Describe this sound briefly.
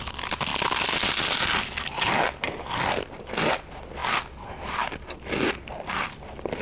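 Pringles potato crisps bitten and chewed close to the microphone: repeated sharp crunches, one after another.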